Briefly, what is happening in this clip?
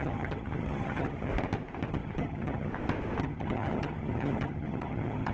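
Fireworks going off.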